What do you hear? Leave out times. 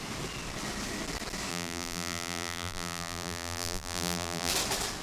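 Loud, steady rushing and clattering of a freight train of open wagons passing close by at speed on the next track, heard from the open cab door of a moving locomotive.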